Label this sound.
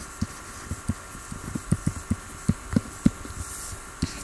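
drawing taps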